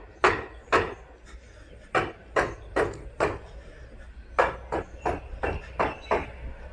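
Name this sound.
knocks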